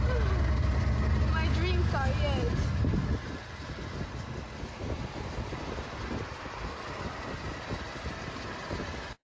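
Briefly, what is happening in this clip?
Road and traffic noise heard from a moving vehicle on a city street.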